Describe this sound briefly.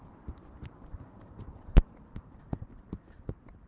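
Handling noise on a handheld camera's microphone while walking: irregular clicks and knocks.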